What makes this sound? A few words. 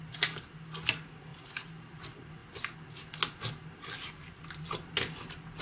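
slime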